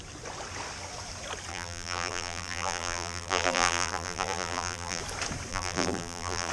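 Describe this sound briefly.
Small waves lapping and slapping against a plastic kayak's hull, with wind rumbling on the microphone. The sound fades in from silence, with a few louder splashes.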